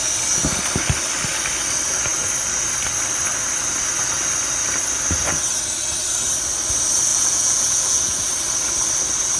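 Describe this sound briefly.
Kitchen tap running into a sink that is filling with soapy dishwater, a steady hiss.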